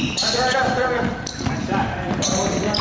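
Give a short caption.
Basketball bouncing on a gym's hardwood floor, with indistinct voices in the hall.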